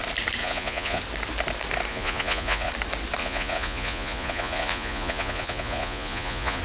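Two rabbits chewing savoy cabbage leaves: quick, irregular crunching and nibbling, several small crunches a second.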